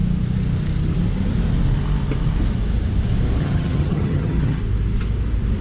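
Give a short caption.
Steady low rumble of surrounding road traffic and wind on the microphone of a camera riding on an electric scooter.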